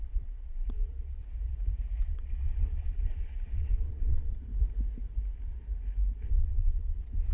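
Wind buffeting the microphone of a body-mounted camera on a skier moving downhill: a low, gusting rumble that swells and drops unevenly, over a faint hiss of skis sliding on snow.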